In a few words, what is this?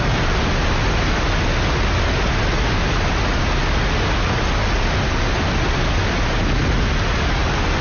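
storm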